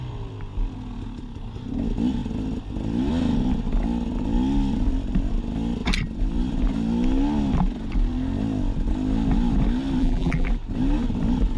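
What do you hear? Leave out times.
Dirt bike engine crawling over rock ledges, the throttle blipped again and again so its pitch keeps rising and falling. A couple of sharp knocks stand out.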